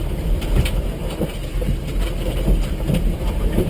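Low, steady rumble of a stationary rally car, heard from inside its stripped cabin.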